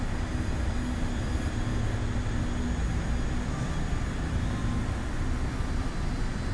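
Steady, loud rumbling noise with a low hum and no distinct events.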